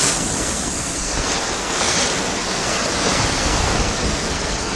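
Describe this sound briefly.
Shallow sea waves washing and breaking around the iron legs of a seaside pier, a steady rushing hiss.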